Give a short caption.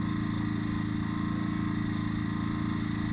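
Portable petrol generator running steadily in energy-saving mode, its engine held at a lowered speed, heard from about 20 metres away.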